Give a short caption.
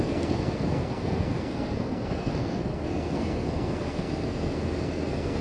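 Motorcycle engine running steadily while the bike cruises down a highway, with wind rushing over the microphone.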